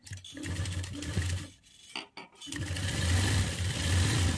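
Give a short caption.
Sewing machine stitching fabric in bursts.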